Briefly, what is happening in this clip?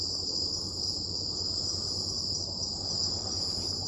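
Night-time insect chorus: crickets trilling steadily at a high pitch.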